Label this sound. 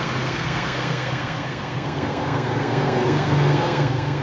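background noise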